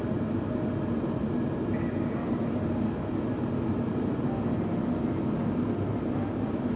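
Steady low rumble of background room noise, even and unbroken, with no distinct knocks or clicks.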